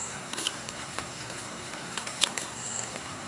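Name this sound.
chirping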